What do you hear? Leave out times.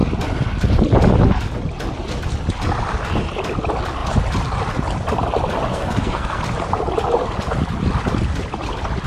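Heavy wind buffeting the microphone of a camera on a fishing kayak being paddled into a headwind, with water noise around the hull.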